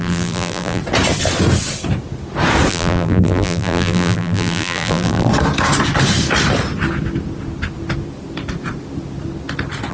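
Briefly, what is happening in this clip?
A paper instruction booklet handled: rustling and clicking as it is picked up and its pages are turned.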